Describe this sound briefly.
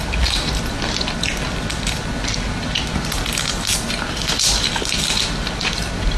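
Cooked whole prawns being peeled by hand and eaten close to the microphone: shells crackling and snapping in many irregular sharp clicks, with chewing between them.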